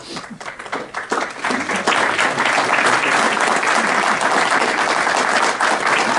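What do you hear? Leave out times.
Audience applause.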